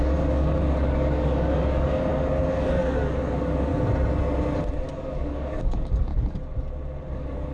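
Bobcat E42 compact excavator's diesel engine running under load, with hydraulic whine, as the bucket digs and swings a scoop of dirt. About four and a half seconds in, the whine drops away and a few knocks follow.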